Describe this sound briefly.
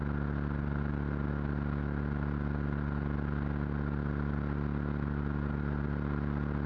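Single-engine light aircraft's piston engine and propeller droning steadily in cruise flight, with wind rushing past a camera mounted under the wing.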